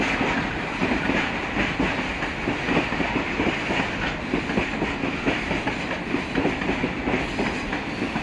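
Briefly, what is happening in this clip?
A long freight train of loaded Eaos open coal wagons rolling past, the wheels clattering steadily over the rail joints.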